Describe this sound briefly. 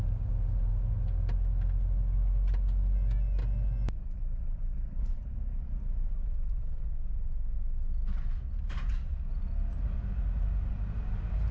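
Mitsubishi Pajero on the move: a steady low rumble of engine and road noise, with a few light knocks.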